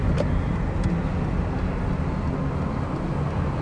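Steady road and engine noise of a car driving along a city street, picked up through the open side window, with a couple of faint clicks in the first second.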